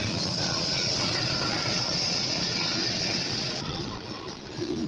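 Kenya Railways diesel locomotive passing close by with its engine running loud, then freight wagons rolling past. The sound drops a little about three and a half seconds in.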